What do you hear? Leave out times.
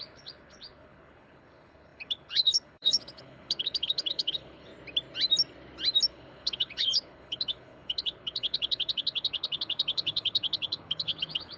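European goldfinch singing.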